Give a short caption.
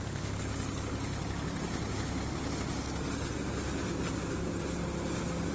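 IMT 549 DV tractor's diesel engine running steadily while it drives a SIP Tornado 80 corn picker through standing maize.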